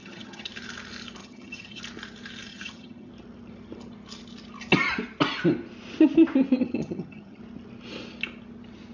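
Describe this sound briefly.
Crispy seaweed snack sheets crunched while chewing.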